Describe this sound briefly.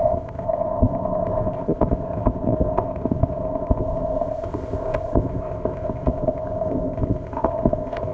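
Underwater sound picked up by a phone held beneath the surface.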